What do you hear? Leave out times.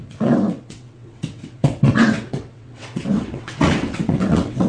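Puppies play-fighting, growling in short bursts.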